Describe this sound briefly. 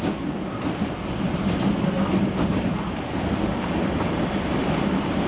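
PATH rapid-transit train running at speed, heard from inside the car: a steady rumble of wheels on the rails and traction motors.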